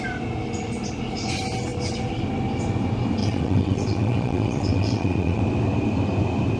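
Siemens-Adtranz Modula (Type A1) metro car running, heard from inside: the GTO-VVVF traction inverter's high whine rises slowly over a steady wheel and running rumble. A lower tone fades out about two and a half seconds in, as the sound grows a little louder.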